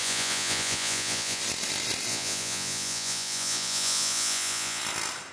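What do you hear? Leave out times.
Robotic MIG welding arc from a KUKA robot's torch on a steel truss: a short hiss.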